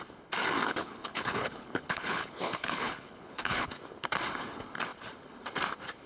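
Footsteps crunching through snow at a walking pace, a string of uneven crisp crunches.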